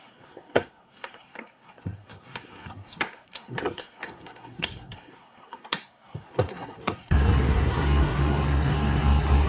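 Scattered light clicks and knocks. Then, about two-thirds of the way in, an abrupt cut to a loud, steady boat engine running with the boat under way.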